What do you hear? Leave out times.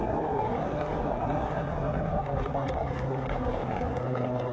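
Kawasaki Z800's inline-four engine running under way, with wind noise.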